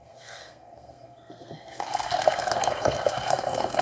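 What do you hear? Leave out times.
A couple of light knocks.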